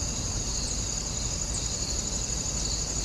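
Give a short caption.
A steady chorus of insects shrilling.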